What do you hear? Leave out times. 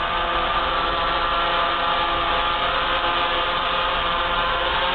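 DJI F550 hexacopter's six electric motors and propellers hovering and climbing, a steady buzzing hum of several close tones whose pitch wavers slightly.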